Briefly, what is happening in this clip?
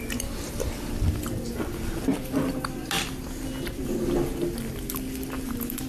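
Mussel shells clicking and snapping as they are pried open by hand and the meat pulled out, with chewing and biting between them.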